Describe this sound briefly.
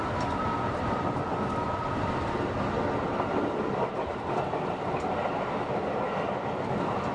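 Running sound of a JR West 223-series electric multiple unit motor car (KuMoHa 223-3009) at speed: a steady rumble of wheels on rail, with a steady whine from its VVVF-inverter traction motors and occasional light clicks.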